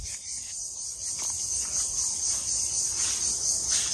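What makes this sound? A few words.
insects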